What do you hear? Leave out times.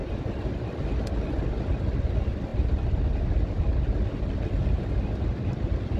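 Heavy rain on a car's roof and windshield, heard from inside the moving car, over a steady low rumble of engine and tyres on the wet road.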